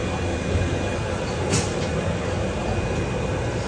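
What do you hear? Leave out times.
Volvo BZL electric double-decker bus heard from the upper deck as it moves off from a stop: a steady drive hum and road rumble with a thin, steady high tone.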